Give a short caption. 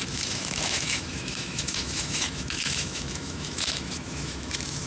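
Chunks of dry, compacted sand crumbled between the fingers, with crumbs and loose sand trickling onto a sand pile: irregular crunching and crackling.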